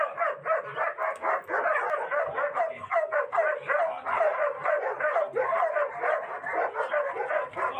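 Dog barking fast and without pause, about three or four barks a second: the agitated barking of a leashed dog being worked up against a decoy in protection training.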